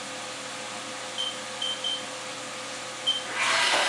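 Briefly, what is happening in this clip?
Haas VM3 CNC mill: its doors knock shut, a few short high beeps sound.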